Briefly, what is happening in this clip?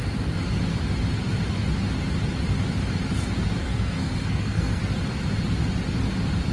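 Steady low rumble of an Airbus A380 airliner heard from inside the passenger cabin, even in level with no build-up, with a faint steady high whine above it.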